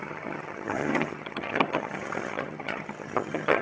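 Sailboat sheet winch ratcheting in short, irregular clicks as the crew works the lines, over a steady rush of wind and water.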